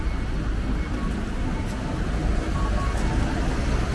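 Outdoor street ambience: a steady low rumble of road traffic, with faint short high tones now and then.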